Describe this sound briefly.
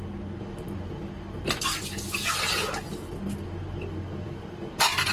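Kitchen handling sounds as cut mango is moved onto a dish.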